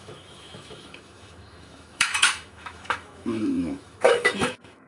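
Metal spoon stirring and scraping in a stainless steel pot, then a steel lid clattering against the pot rim in several sharp metallic knocks, the loudest just past four seconds in.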